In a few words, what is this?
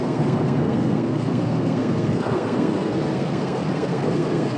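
thunderstorm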